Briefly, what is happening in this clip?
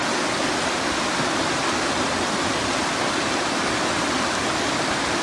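Steady rush of river water pouring over an inflatable rubber weir and churning white into the pool below.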